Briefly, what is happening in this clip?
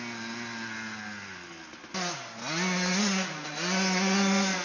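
Kawasaki KX80 two-stroke motocross engine revving hard and repeatedly as the bike is ridden, its pitch climbing and dropping again and again with the throttle and gear changes. It gets quieter and louder in turns as the bike rides away and comes back.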